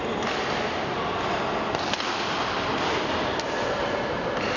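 A badminton racket striking a shuttlecock, a few sharp hits, over the steady background noise of a large indoor sports hall.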